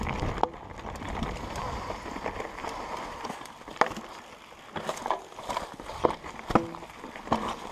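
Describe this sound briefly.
Trek Slash 8 mountain bike riding down a rocky dirt singletrack: knobby tyres rolling over dirt and stones, with the rattle of the bike. The noise stays steady for most of the time.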